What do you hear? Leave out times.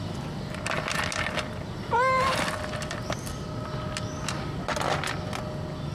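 Cat crunching dry kibble: scattered sharp crunches and a longer crackly stretch of chewing.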